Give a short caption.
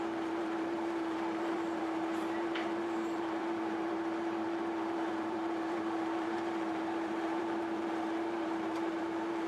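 Fishing-boat machinery running with a steady, even drone: a constant hum holding one pitch with a rushing noise above it, unchanging throughout.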